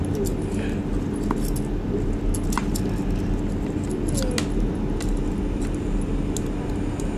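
Scattered light clicks and ticks of a white power cable and a plastic three-pin plug being handled as the blue wire is fitted to its terminal, with a sharper click about two and a half seconds in and another about four and a half seconds in, over a faint steady hum.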